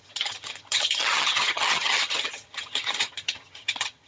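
Crinkling and rustling of a cross-stitch kit's packaging as it is handled and opened, in irregular crackly bursts that are loudest from about one to two seconds in.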